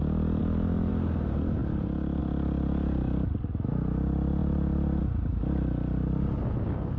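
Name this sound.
dirt bike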